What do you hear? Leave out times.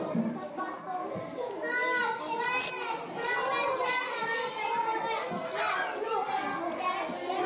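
Classroom chatter.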